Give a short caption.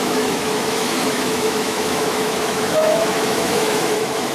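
Steady rushing noise of a commercial kitchen's gas broiler burner and ventilation, with a faint hum.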